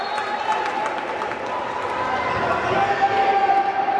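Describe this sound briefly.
Indoor handball play: the ball bouncing on the court floor amid a steady hubbub of players' and spectators' voices.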